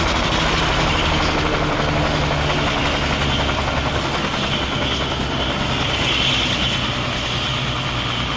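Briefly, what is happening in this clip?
Bell 505 Jet Ranger X helicopter turbine running, with a steady high whine.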